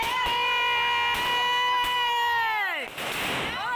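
Diwali fireworks fountain giving off a loud steady whistle that drops steeply in pitch and dies about three seconds in, then starts again near the end.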